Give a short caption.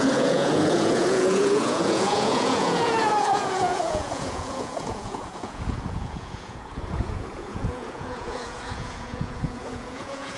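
Motor of a radio-controlled catamaran boat whining as it speeds up.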